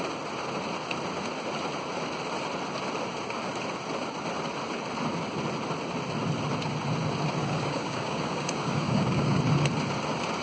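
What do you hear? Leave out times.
Steady rain falling.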